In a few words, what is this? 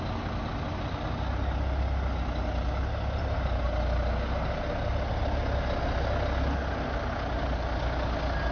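truck engine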